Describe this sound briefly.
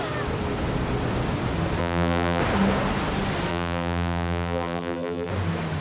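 Stormy sea: waves surging and breaking in a continuous rushing noise.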